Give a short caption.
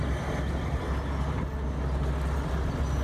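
Heavy bulldozer engine running steadily with a low rumble.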